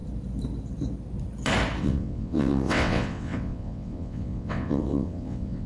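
Soldering work on a small circuit board: three short scraping handling noises, about one and a half, two and a half and four and a half seconds in, against near silence.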